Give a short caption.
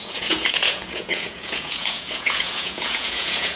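A person chewing and eating close to the microphone: irregular wet mouth clicks and small crunches.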